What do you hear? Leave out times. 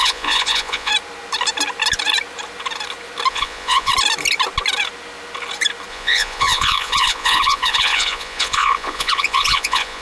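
High-pitched, squeaky chatter and laughter of two people's voices sped up, as on fast-forwarded footage, with a faint steady hum underneath.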